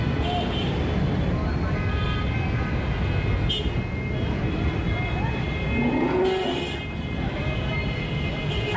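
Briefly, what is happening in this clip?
Busy city street traffic: a constant rumble of vehicles with crowd chatter, broken by several short car horn blasts.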